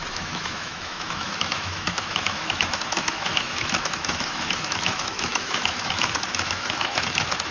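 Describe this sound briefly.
HO-scale model trains rolling across a model truss bridge on KATO Unitrack: a steady clatter of small wheels on the rails with rapid clicking at the rail joints.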